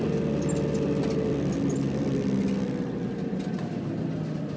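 Iveco Daily van driving, heard from inside the cab: a steady engine hum over road noise that eases off a little in the second half, with a few faint rattles from loose things in the back.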